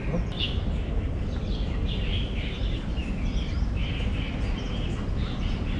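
Small birds chirping in short, repeated calls over a steady low outdoor rumble.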